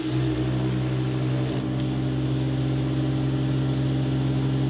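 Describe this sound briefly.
Greenworks 2000 psi electric pressure washer running steadily, its motor and pump humming while the surface cleaner hisses water onto a plastic microgreens tray.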